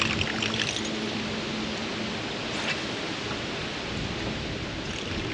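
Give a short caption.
Water splashing and trickling around a kayak while a hooked fish thrashes at the surface.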